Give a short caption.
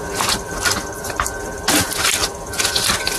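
Small plastic packets from a Mini Verse capsule being torn open and crinkled by hand, in two long spells of rustling, with scattered light clicks and taps of the tiny pieces being handled in between.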